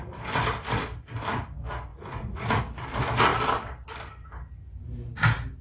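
Brush cutter's blade nut being spun off its threaded shaft by hand: a run of short metallic scraping strokes, two or three a second, that stops about four seconds in, then a single sharp click.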